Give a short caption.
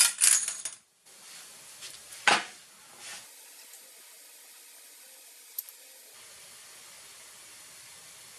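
Scattered knocks and clinks of steel hydraulic cylinder parts, the gland and stainless rod of a Case 580 backhoe boom cylinder, being handled and set down on a workbench.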